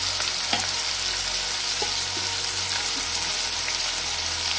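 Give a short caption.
Sliced onions sizzling as they hit hot oil in an aluminium pot.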